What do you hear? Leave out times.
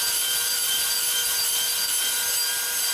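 DeWalt 611 trim router spinning a 1/8 inch single-flute bit with a steady high whine, over the hiss of a dust-collection vacuum.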